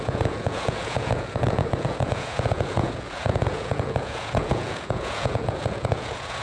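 Rapid volley of aerial fireworks bursting: a dense, unbroken string of sharp reports and crackle, many a second.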